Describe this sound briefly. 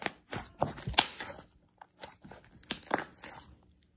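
Cloud-cream slime being stretched, folded and squished by hand, with a dense run of sticky crackles and sharp clicks.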